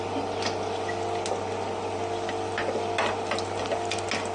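Whole spices sizzling softly in hot ghee and oil while being stirred, with a steady hum underneath and a few light clicks of a wooden spatula against the pot.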